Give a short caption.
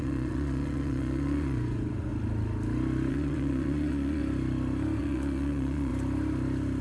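Motorcycle engine running at low, fairly steady revs while riding a dirt trail, the pitch rising and falling slightly with the throttle.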